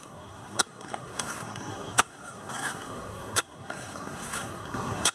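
Small hand hoe chopping into grassy soil, about five sharp strikes roughly a second and a half apart, with dirt and grass scraping and rustling between the blows.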